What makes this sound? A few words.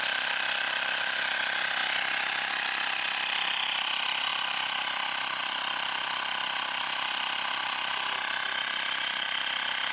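air compressor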